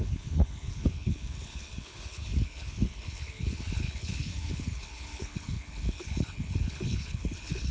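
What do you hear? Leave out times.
Motorized equine dental float running with a steady, slightly wavering whine as it files a sedated horse's molars, the rasp grinding against the teeth in dense, irregular strokes.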